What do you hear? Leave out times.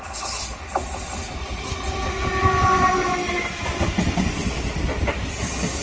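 Class 72 electric multiple unit passing close by as it slows for a station stop: wheels rumbling on the rails with clicks over the track, and electric motor whine falling in pitch as the train brakes.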